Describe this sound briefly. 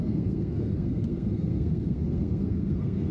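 Steady cabin rumble inside a Boeing 737-400 on approach, its CFM56 engines and the airflow over the extended flaps making an even noise that is heaviest in the low range.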